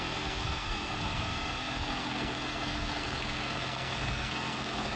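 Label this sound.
jigsaw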